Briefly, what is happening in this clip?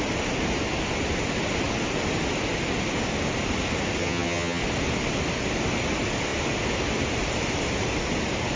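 Steady rush of a fast, rocky mountain stream.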